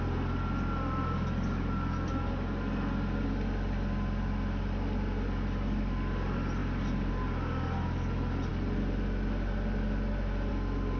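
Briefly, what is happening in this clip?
Tractor engine running steadily at working speed.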